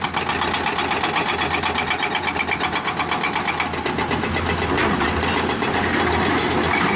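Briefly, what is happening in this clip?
An excavator's hydraulic breaker hammering rock in a fast, steady run of blows, over the running diesel engines of the excavators.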